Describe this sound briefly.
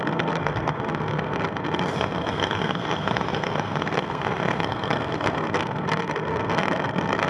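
Steady, loud drone of a KC-135 Stratotanker in flight, heard inside the aircraft at the boom operator's station: jet engine and rushing airflow noise with a few faint steady tones, unchanging throughout.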